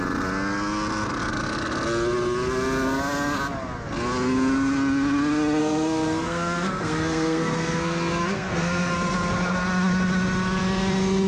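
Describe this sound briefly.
Dirt bike engine under way, its note rising with the throttle and dropping back again and again as the rider shifts and eases off, with stretches at a steady pitch. Wind and road noise on the bike-mounted camera run under it.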